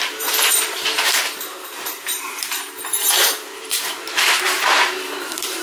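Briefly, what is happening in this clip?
Fine metal tweezers and a plastic pry pick scraping and clicking against a laptop's plastic screen bezel in irregular short scratchy bursts as it is prised off its adhesive tape.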